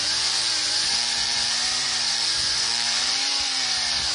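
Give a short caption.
Chainsaw on an Alaskan chainsaw mill ripping lengthwise through a wide ash log, running at full throttle under heavy load. Its engine pitch keeps sagging and recovering as the cut goes on.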